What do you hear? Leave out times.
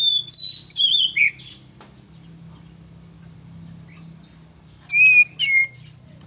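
Male oriental magpie-robin singing.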